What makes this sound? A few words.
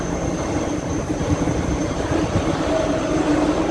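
vehicle engine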